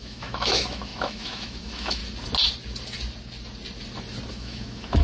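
A few faint handling clicks, then a short loud thump near the end.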